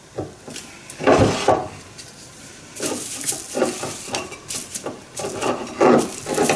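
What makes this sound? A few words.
foam brush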